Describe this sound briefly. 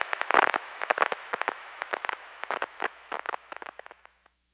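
Record-style crackle.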